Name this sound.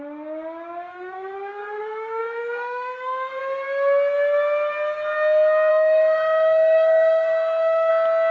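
siren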